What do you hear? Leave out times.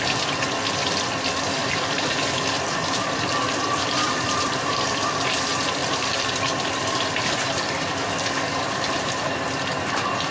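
Water poured over a baby monkey lying on a plastic stool, splashing steadily with many small droplet ticks as it runs off the fur and stool.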